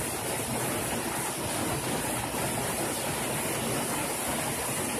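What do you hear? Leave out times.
Heavy hail pelting down: a loud, steady, dense clatter of small hailstones striking asphalt pavement.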